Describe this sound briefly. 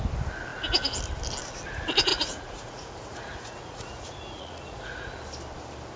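Goat bleating.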